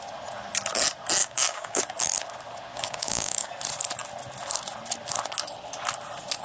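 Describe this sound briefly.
Band-type piston ring compressor being handled and fitted around a piston: a run of light, irregular metallic clicks and rattles, with the clicking of the tool's ratchet mechanism.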